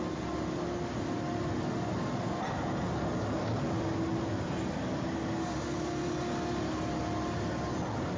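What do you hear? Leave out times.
Volvo ECR58D compact excavator running and travelling along rails on a wheeled railroad skateboard: steady engine and machine noise with a whining tone that comes and goes.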